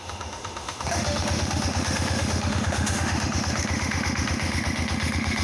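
Single-cylinder diesel engine of a two-wheel hand tractor running steadily with a fast, even pulse as it pulls a comb harrow through flooded paddy mud. It comes in abruptly about a second in, after a quieter start.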